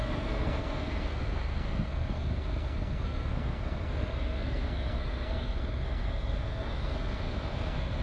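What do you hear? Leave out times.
Honda NC700X motorcycle's parallel-twin engine running at road speed, picked up by a bike-mounted action camera along with heavy wind rumble on the microphone. The engine note rises and falls a little a few times.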